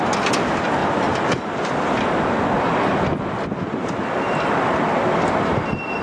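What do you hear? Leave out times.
Loud, steady jet-engine roar from an airliner on landing approach, with wind buffeting the microphone; the level dips sharply a few times.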